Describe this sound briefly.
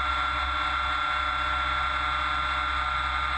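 Mikado Logo 600SX electric RC helicopter in flight, heard from a camera bolted to its frame. The motor and gears give a steady whine at an even pitch, with the rotor's whir beneath it.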